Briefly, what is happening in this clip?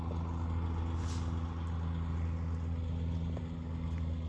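Heavy diesel engine idling steadily, a low even hum.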